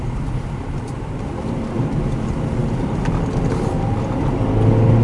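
Car engine and tyre rumble heard from inside the cabin while driving on a snow-packed road. The engine note grows louder about five seconds in as the car pulls harder.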